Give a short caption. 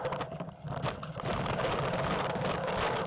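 Mountain bike on a fast downhill descent through forest, heard through a camera mounted on the bike: wind buffeting the microphone and the bike rattling over the rough trail.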